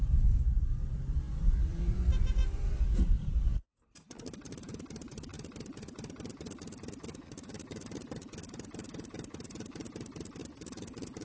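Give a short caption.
Vehicle engine sounds in separate edited pieces.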